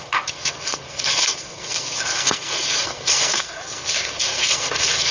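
Footsteps crunching in snow and a stick scraping through the snow while dribbling a ball, in irregular bursts, with two sharper knocks of the stick about two and a half and three and a half seconds in.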